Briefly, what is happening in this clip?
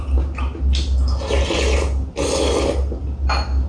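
A person eating: irregular chewing and mouth sounds, with light taps and clicks of chopsticks against bowls and dishes, over a steady low hum.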